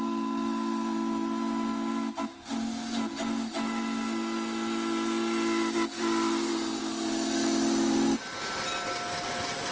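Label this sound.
steam whistle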